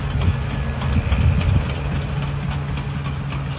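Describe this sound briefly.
Caterpillar D6R crawler dozer working: its diesel engine runs steadily while the steel tracks clank and rattle.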